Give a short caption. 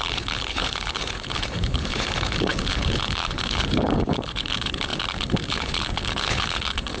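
Wind on the microphone and road noise from a bicycle rolling over rough, cracked asphalt: a steady rushing hiss with a constant fine crackle.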